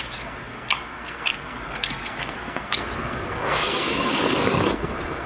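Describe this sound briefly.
Eating sounds.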